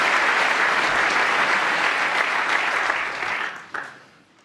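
Arena audience applauding a good pot in a snooker match, a steady clapping that dies away about three and a half seconds in, followed by a single light knock.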